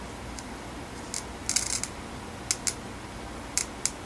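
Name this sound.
clicks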